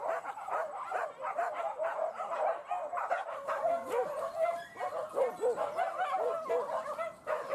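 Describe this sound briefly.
Many leashed hunting dogs whining and yipping all at once, a steady overlapping din with no pause: the pack is excited and straining to be let loose for the wild boar chase.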